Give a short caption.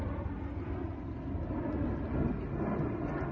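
Jet noise from a nine-ship formation of Dassault/Dornier Alpha Jet trainers flying overhead.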